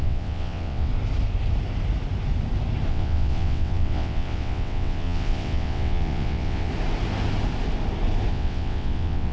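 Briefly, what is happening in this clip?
Gusty wind buffeting the microphone over the wash of rough surf, with a sportfishing boat's engines running underneath as it crosses the waves and throws spray.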